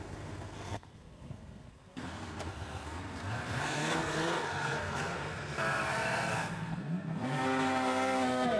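Snowmobile engines revving up hard, holding and dropping back in repeated bursts, with a quieter stretch about a second in. The sound changes abruptly at several points.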